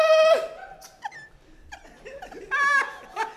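A singer's voice holds one long, steady high note that cuts off just over half a second in, followed by scattered laughter and a short louder vocal outburst about three seconds in.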